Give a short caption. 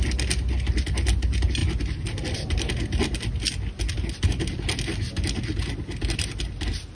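Pen writing on lined notebook paper.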